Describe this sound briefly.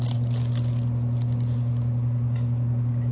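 A steady low hum runs throughout and is the loudest sound. Over it come a few sharp clinks and a crinkling plastic bag: glass candy-jar lids being handled and candies dropped into the bag.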